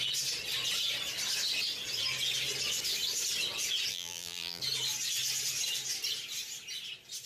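A flock of budgerigars chattering and chirping continuously, fading out near the end.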